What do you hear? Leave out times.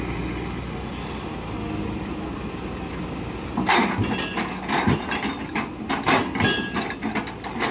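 Hydraulic excavator's diesel engine running steadily while its log grapple handles rubberwood logs.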